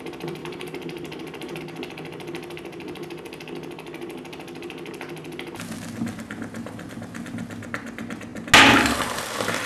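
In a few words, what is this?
hot metal sizzle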